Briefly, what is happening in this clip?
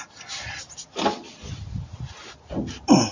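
A man grunting with effort, five short groans that each drop in pitch, as he strains to work on a truck's in-tank fuel pump by hand through an access hole; a few light clicks come in between.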